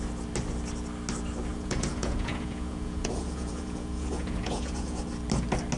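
Chalk writing on a blackboard: faint, scattered taps and scratches of the chalk stroking out words, with a few sharper taps near the end. A faint steady room hum lies underneath.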